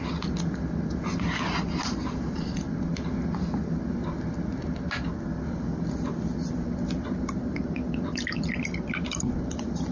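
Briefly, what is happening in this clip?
A person quietly chewing and eating perilla-seed rice-cake soup.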